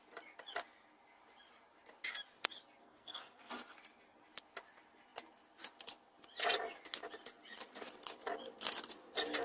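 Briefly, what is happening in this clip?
Irregular clicks, knocks and rustling from a ceramic mug being handled at a mug heat press.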